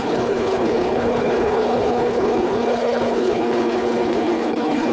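Electric RC plane in flight, heard from its onboard microphone: the motor and propeller drone at a steady pitch over loud rushing wind noise.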